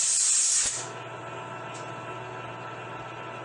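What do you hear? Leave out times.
Compressed-air blow gun blasting into a rifle barrel's chamber to clear out machining chips.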